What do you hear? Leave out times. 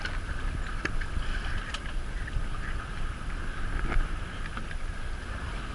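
Wind buffeting the microphone and water rushing along the hulls of a catamaran sailing through choppy water, a steady noise.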